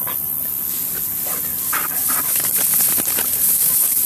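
A dog whining, with a few short high whines around the middle, over a steady low hum.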